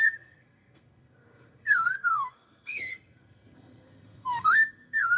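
Caged black-throated laughingthrush singing loud, clear whistled phrases in short bursts, four groups of notes that slide up and down, some rising and some falling.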